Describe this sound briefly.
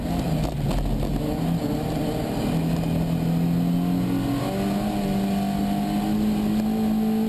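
Ford Fiesta race car's four-cylinder engine heard from inside the cabin at racing speed, its note climbing and falling with throttle and gear changes.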